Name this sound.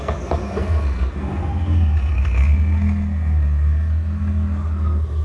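car exhaust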